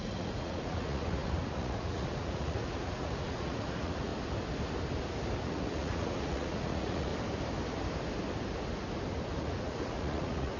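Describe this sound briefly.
A steady, even hiss spread across all pitches, with no tones, beat or voice in it.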